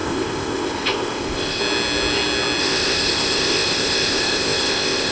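Low, steady electrical hum with faint hiss, with a faint tick about half a second in and two small clicks near the end.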